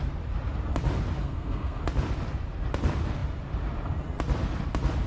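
Kerala vedikkettu fireworks going off: six sharp, loud bangs at roughly one-second intervals over a continuous low rumble and crackle of further explosions.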